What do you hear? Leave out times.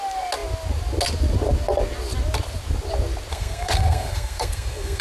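A long knife chopping through a green sugarcane stalk: about half a dozen sharp chops at uneven intervals.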